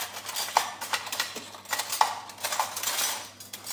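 Metal cutlery and dishes clattering in a kitchen: an irregular series of clinks and knocks, some with a short metallic ring.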